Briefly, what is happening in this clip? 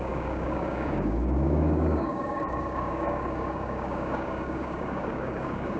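Off-road 4x4 engine running steadily.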